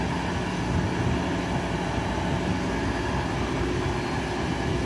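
Passenger train running at speed, heard from on board: a steady rumble of wheels on rail with a steady hum under it.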